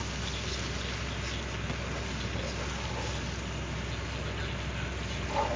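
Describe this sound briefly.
Short noodles and scrambled egg sizzling in a nonstick frying pan as they are stir-fried, with a spatula now and then clicking and scraping against the pan.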